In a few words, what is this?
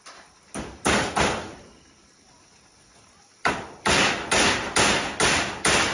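hammer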